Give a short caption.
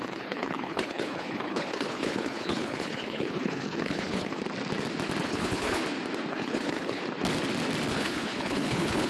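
A large fireworks display in full barrage: many aerial shells and crackling effects bursting in rapid, overlapping succession, merging into a near-continuous roar of bangs and crackle.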